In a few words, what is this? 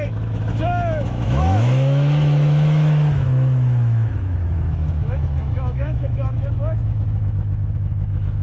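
snowmobile engine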